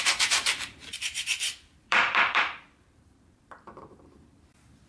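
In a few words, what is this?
citrus grater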